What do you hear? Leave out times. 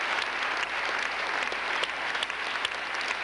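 Audience applauding steadily, a dense mass of clapping.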